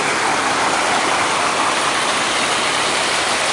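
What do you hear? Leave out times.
Shallow mountain stream rushing over rocks.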